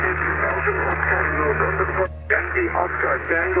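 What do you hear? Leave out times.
Voice of a distant station received on 20-metre single-sideband and heard through the transceiver's speaker.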